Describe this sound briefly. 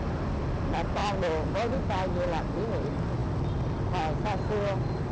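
Steady engine and road rumble from a motorbike riding through dense city traffic of scooters and buses, with scattered clicks and knocks along the way.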